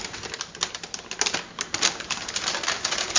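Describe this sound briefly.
Baking paper crinkling and rustling, with a run of small clicks and taps, as a springform cake ring is unlatched and lifted away from a chilled cake.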